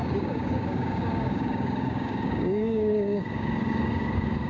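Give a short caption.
Motorcycle riding along at steady speed, its engine and the wind and road noise heard from the handlebar-mounted camera as a continuous rumble.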